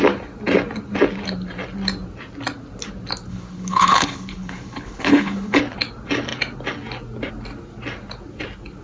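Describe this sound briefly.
Cornstarch chunks dusted with baby powder being bitten and chewed close to the microphone.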